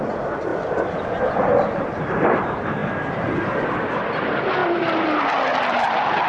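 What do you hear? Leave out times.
Blue Angels F/A-18 Hornet jets, with twin turbofan engines, flying past.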